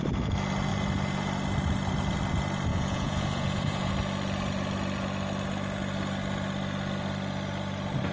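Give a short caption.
Aircraft engines running steadily at an airfield: a continuous low hum with a haze of turbine noise.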